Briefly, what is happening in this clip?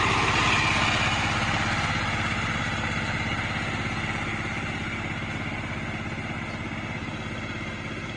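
Two-wheel power tiller's single-cylinder diesel engine running steadily while it churns through a flooded field.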